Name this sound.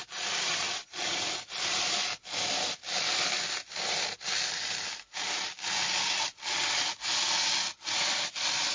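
hand saw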